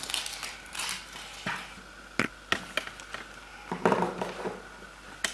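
Thin foil wrapper of a Kinder Surprise chocolate egg crinkling as small hands peel it off, with a few sharp clicks and cracks as the chocolate egg is broken open.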